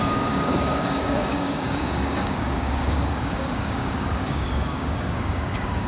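Transit bus driving away, its drivetrain running with a thin steady whine over a low rumble; the whine slides lower in pitch near the end.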